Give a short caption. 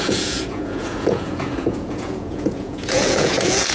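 Cordless drill-driver running in short bursts as it backs screws out of a dryer's front panel.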